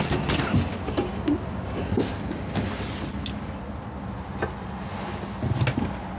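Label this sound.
fridge door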